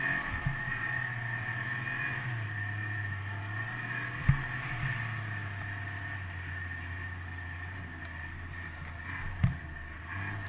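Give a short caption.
Snowmobile engine running.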